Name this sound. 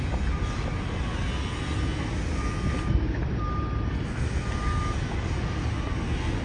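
reversing alarm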